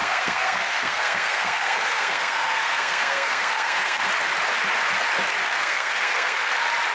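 Audience applauding: dense, even clapping from a large crowd in a hall.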